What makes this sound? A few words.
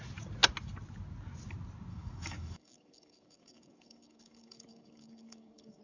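ratchet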